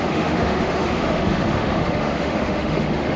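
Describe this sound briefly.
1958 Massey Ferguson tractor's engine running steadily as the tractor drives along a dirt path.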